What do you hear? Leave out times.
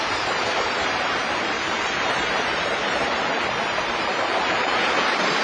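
Sea surf.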